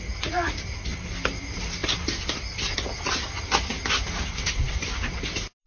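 Footsteps of several people walking on hard ground, irregular light clicks and scuffs, over a steady background of crickets chirping.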